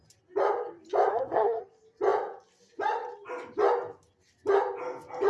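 Dog barking repeatedly from a shelter kennel: about nine sharp mid-pitched barks, several coming in quick pairs, with short pauses between.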